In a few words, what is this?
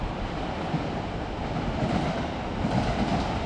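train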